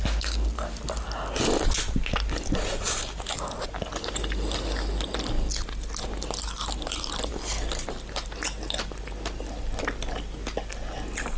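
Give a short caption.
Close-miked eating sounds from a seafood boil of mussels, potatoes, eggs and corn in sauce: biting and chewing with many short wet smacks and clicks.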